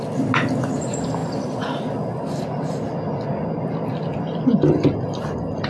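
Close-up eating sounds: a wooden spoon clicking against a plastic bowl, then a loud wet mouth sound about four and a half seconds in as a spoonful of saucy macaroni is taken and chewed.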